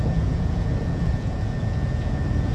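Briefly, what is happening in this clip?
Scania L94UB city bus heard from inside the cabin near the back while driving: the rear diesel engine and drivetrain give a continuous low rumble whose note shifts in pitch a few times. A thin steady high whine runs underneath, with occasional rattles from the body.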